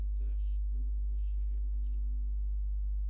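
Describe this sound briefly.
Steady electrical mains hum with a buzzing row of overtones, the loudest thing throughout.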